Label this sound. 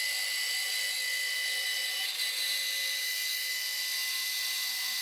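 hammer and grinder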